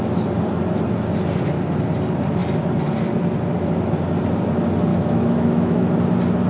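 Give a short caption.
City bus heard from inside the passenger cabin while riding: a steady drone of engine and road noise.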